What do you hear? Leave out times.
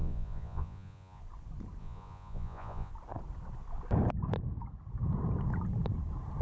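River water heard underwater through a GoPro housing: a constant low, muffled rumble of the current, with scattered small clicks and ticks.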